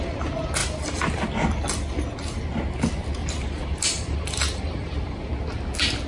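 A person eating braised pork offal close to the microphone: scattered sharp, wet mouth clicks and chewing, with two louder clicks about three and a half and five and a half seconds in, over a low steady hum.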